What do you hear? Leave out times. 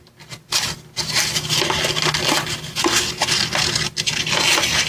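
Origami paper crinkling and rustling in bursts as fingers press and shape folds.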